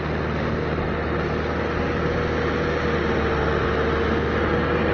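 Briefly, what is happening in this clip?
Farm tractor's diesel engine running under load as it works a rotary tiller through deep paddy mud, steady and growing gradually louder.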